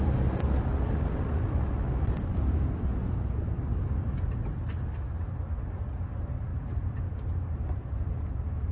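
Steady low rumble of engine and tyre noise heard inside the cabin of a vehicle driving through a road tunnel.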